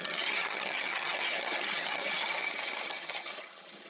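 Hand-crank coffee grinder being turned, its burrs crunching through coffee beans in a steady gritty grinding that fades out near the end.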